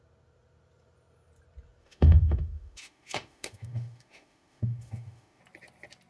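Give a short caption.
Workbench handling noises.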